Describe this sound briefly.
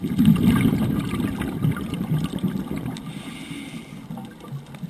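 Underwater scuba breathing through a regulator, recorded through a sealed dive housing.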